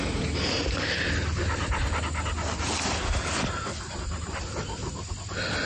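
A puppy panting softly.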